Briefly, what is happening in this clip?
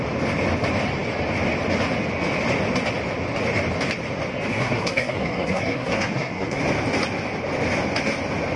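Passenger train running across a steel truss bridge, heard from on board: a steady rumble of wheels on rails with a regular clickety-clack.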